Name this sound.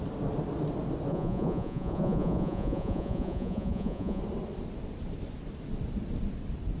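thunder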